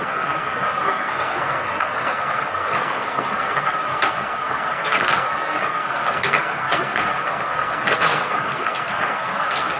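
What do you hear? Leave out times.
Scissors snipping and plastic packaging crinkling as an orange courier pouch is cut and torn open.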